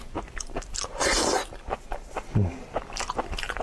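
Close-up eating sounds of raw prawn meat being chewed, with many wet clicks and crackles from mouth and prawn shell, and a louder, hissy wet burst about a second in lasting half a second.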